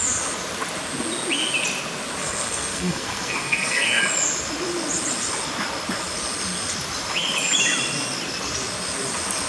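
Forest birds calling: a high, thin note repeated about once a second, with scattered short chirps and falling calls. Under them runs a faint, fast, steady pulsing tone.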